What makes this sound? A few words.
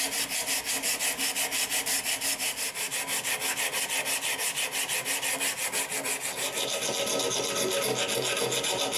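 hand sanding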